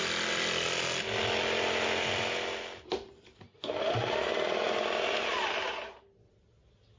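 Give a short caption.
Table-mounted Worx barrel-grip jigsaw switched on and off at its no-volt-release switch with sharp clicks. A short run spins up and dies away.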